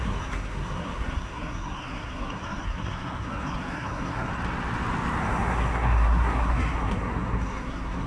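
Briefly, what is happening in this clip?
Town street ambience: road traffic going by with people talking.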